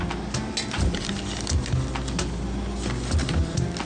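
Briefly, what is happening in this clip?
Small plastic candy-kit trays and packets being handled on a table: scattered light clicks, taps and crinkles, irregular and quiet.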